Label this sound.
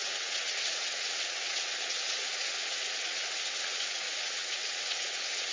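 rain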